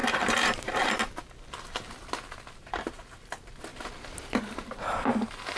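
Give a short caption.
Crinkling and rustling of wrapping being handled.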